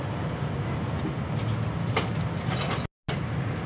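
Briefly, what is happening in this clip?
A steady low mechanical hum of workshop background noise, with a few light clicks of hand tools on the engine.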